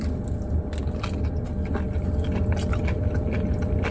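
Biting into and chewing a pressed Cuban sandwich, its crisp toasted bread crunching in many short crackles, over a steady low hum.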